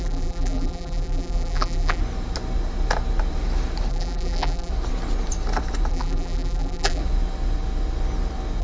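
Scattered small, sharp clicks and taps of a precision screwdriver and tiny screws against the aluminium case while the trackpad screws of a MacBook Air are driven in, with the sharpest click about seven seconds in, over a steady low hum.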